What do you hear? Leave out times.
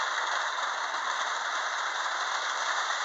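Lionel 8203 toy steam locomotive running on its track while hauling seven cars: a steady rattling whir of the electric motor, gears and wheels on the rails.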